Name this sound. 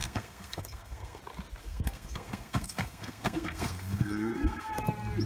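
horse hooves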